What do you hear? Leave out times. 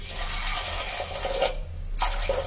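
Water poured from a vessel into a pressure cooker onto soaked arhar dal, in two pours.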